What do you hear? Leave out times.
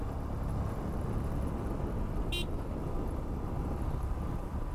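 Steady wind rumble and engine noise while riding a motorcycle on a mountain road.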